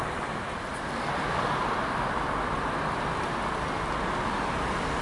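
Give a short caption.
City street traffic.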